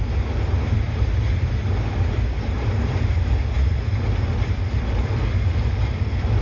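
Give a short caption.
Freight train of covered wagons rolling by on a steel girder bridge.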